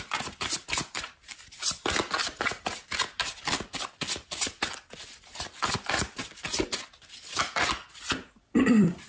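Tarot cards shuffled by hand: a quick run of light taps and slaps, about five a second, which stops about three-quarters of the way through, followed by two louder handling sounds.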